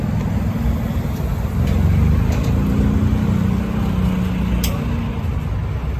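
Cadillac Escalade-V's supercharged 6.2-litre V8 idling steadily through a straight-piped exhaust, low-pitched, with a slight swell about one and a half seconds in. A sharp click about four and a half seconds in.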